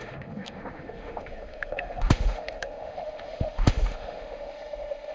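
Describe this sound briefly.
Underwater recording of a swimmer in a pool: muffled bubbling and gurgling water with a few sharp knocks.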